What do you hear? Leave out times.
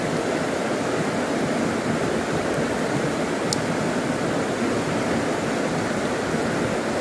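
A small river flowing steadily over stones, a continuous rushing of water.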